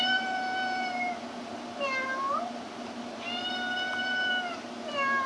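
A cat meowing four times: two long, drawn-out calls, each held at a steady pitch, alternating with two short calls that rise at the end.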